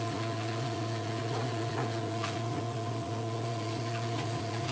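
Electric pottery wheel motor humming steadily while a trimming tool shaves a leather-hard clay pot, with a few light ticks as clay trimmings fly off, mostly about two seconds in and near the end.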